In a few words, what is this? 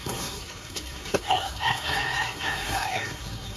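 rooster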